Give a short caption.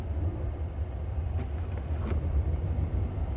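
Car driving slowly on a snow-covered road, heard from inside the cabin: a steady low rumble of tyres and engine, with scattered light knocks.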